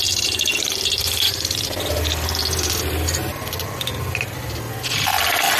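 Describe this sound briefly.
Hot oil sizzling in a kadhai.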